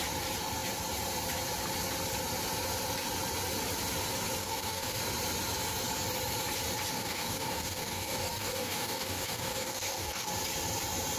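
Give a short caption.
Nasi goreng stir-frying in a wok over a gas burner: a steady hiss and sizzle with the metal spatula scraping and clanking against the wok.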